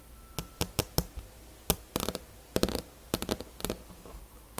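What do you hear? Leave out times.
Long acrylic fingernails tapping rapidly and irregularly on the grooved surface and label of a vinyl LP record, in quick clicks.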